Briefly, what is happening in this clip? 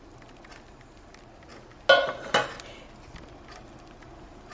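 Canned pineapple chunks tipped from a metal can into a plastic-lined slow cooker: faint crinkling of the plastic liner and small wet plops and clicks.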